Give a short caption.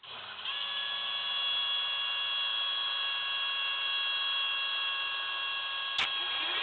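A motor on a thrust-gauge test stand.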